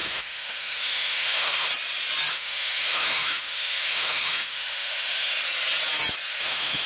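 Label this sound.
angle grinder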